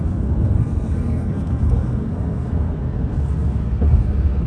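Car driving at highway speed, heard from inside the cabin: a steady low road and engine rumble.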